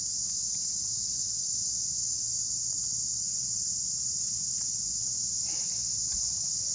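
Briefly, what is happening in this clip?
Steady, high-pitched drone of an insect chorus that never lets up, with a low rumble beneath and a few faint, short sounds now and then.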